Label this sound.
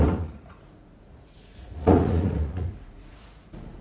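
drawer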